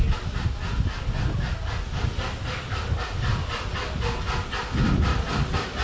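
LMS Princess Coronation Class Pacific steam locomotive 6233 'Duchess of Sutherland' moving slowly along the platform, hissing steam with an even beat of about four to five strokes a second. A dull low thump about five seconds in.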